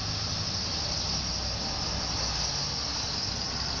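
Motor vehicle going by: steady engine hum and road hiss that swells in, holds evenly for several seconds, then eases off.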